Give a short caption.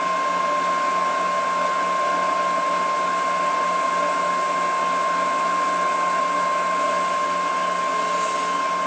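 Powermatic table saw running at speed, a steady hum with a high whine on top.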